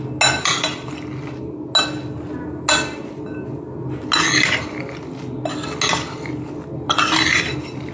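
Metal spoon stirring a chaat of boiled chickpeas, potatoes and chopped vegetables in a large bowl: irregular clinks and scrapes of the spoon against the bowl every second or so, over a faint steady low hum.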